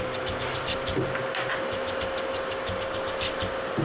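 Anycubic Kobra 3D printer homing at the start of auto bed leveling: its stepper motors give a steady whine as the print head travels, over a constant mechanical hum, with a few short clicks.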